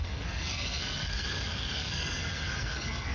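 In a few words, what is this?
RC car motor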